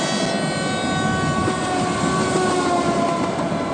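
Train horn held as a train passes, its chord sliding slightly lower in pitch, over the rumbling and clatter of the train's wheels on the rails.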